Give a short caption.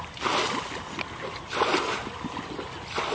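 Feet wading through shallow muddy paddy water.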